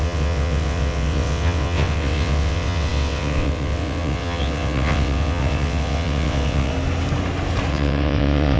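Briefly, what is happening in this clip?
Diesel engine of a JCB tracked excavator running steadily as it digs and swings, with an occasional knock from the bucket.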